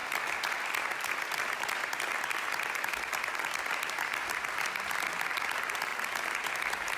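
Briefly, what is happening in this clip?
Audience applauding with steady, dense clapping that does not let up.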